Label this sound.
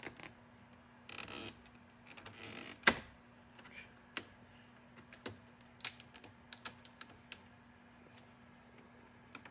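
heat gun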